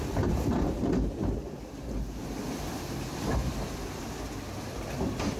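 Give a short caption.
Log-flume boat riding along its water channel: steady rushing water and hull rumble.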